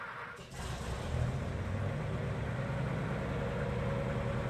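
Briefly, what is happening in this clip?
Engine of a 60-year-old Air Force O-11A crash fire truck being started after a long lay-up.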